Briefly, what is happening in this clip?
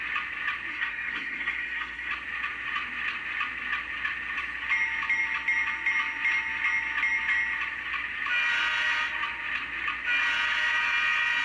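Sound decoder in a model ALCO C424 diesel playing its ALCO 251 prime mover idling through the locomotive's small speaker.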